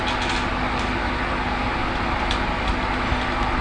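Steady low room hum, with a few faint ticks from fingers handling and twisting stiff fluorocarbon fishing line.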